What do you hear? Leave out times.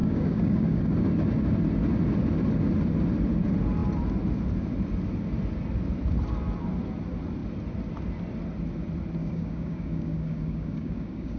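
Airliner jet engines and the rush of the landing roll, heard from inside the cabin just after touchdown.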